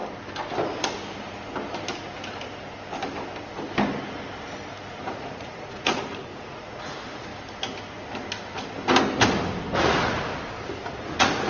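Irregular clicks, knocks and clatter of side cover panels being handled and fitted onto a conveyor-belt needle detector, with a louder scraping, rustling stretch about nine and a half seconds in.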